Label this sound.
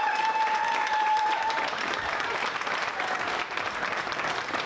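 applause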